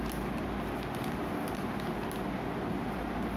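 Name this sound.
paper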